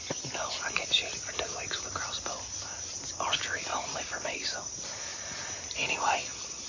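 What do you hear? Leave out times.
Hushed whispering between two people, in short bursts, over a steady high-pitched chorus of insects.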